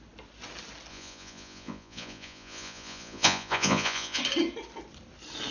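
Rustling and scattered light knocks of things being handled, growing louder and busier about three and a half seconds in.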